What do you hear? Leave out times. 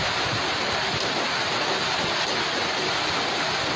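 Steady rain falling on wet paving and tree leaves, with scattered faint drips.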